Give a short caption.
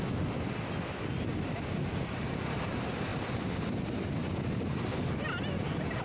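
Sea waves breaking and washing up a sandy beach in a steady rush of surf, with wind buffeting the microphone.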